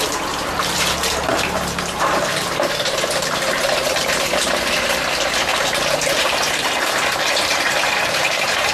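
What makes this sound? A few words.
water tap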